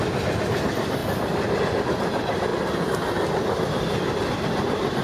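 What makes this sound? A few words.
freight train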